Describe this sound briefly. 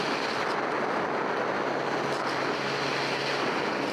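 Steady rush of wind and road noise on a camera riding on a sport motorcycle at highway speed, with the engine's even drone underneath at a steady cruise.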